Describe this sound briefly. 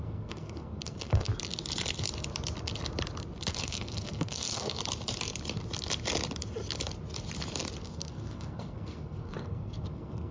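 Panini NBA Hoops trading-card pack wrapper being torn open by hand.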